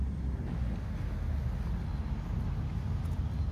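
Steady low rumble of road traffic going past, with a faint engine hum underneath.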